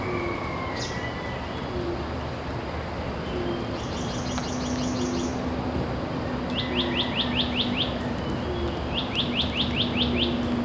水上巷, 桃米里 Puli Township - early morning
Morning in the mountains, Bird sounds, Traffic Sound, raindrop
Zoom H2n MS+XY
21 April 2016